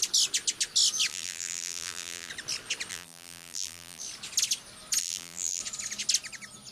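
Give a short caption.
Hummingbird calling.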